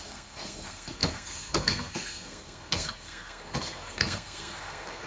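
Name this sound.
wok stirring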